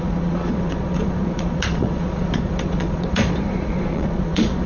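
Small incandescent bi-pin dial lamps being pushed into the metal spring clips of a Marantz receiver's dial-lamp bracket: three sharp clicks over about three seconds as each one snaps in, with lighter ticks between.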